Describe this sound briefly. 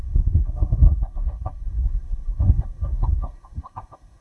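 Chickens clucking in quick runs of short notes.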